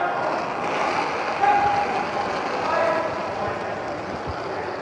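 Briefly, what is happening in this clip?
Curling players' voices calling across the ice.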